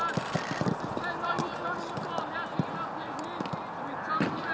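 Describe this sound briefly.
Footballs being kicked on a grass training pitch.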